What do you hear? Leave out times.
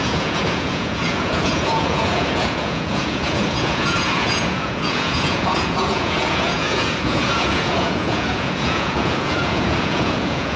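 Freight train of bogie petroleum tank wagons rolling past, loud and steady: steel wheels running on the rails, with a continual clickety-clack as the wheelsets cross rail joints.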